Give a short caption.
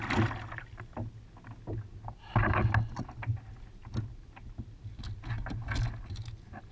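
Irregular knocks, bumps and clatter on a fishing kayak as a landed fish and gear are handled aboard, over a steady low rumble.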